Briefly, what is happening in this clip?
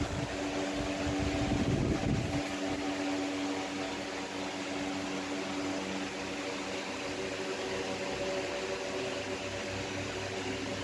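Steady machine hum, like a fan or small motor running, holding several low tones.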